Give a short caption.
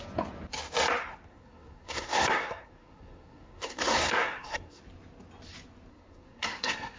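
Dry, papery onion skin being peeled off by hand on a cutting board: scattered crackles and rustles with light knocks against the board.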